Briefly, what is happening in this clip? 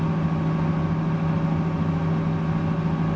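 Heavy diesel tractor engine of a Case IH Quad Track 485 running steadily under load, heard from inside its cab, a constant low drone with a strong steady hum.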